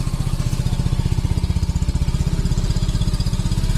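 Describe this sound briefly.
Yamaha FZS V3's single-cylinder air-cooled engine idling, heard at the exhaust.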